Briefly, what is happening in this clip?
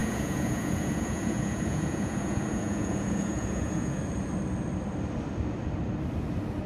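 TGV high-speed train pulling in along an underground station platform and braking.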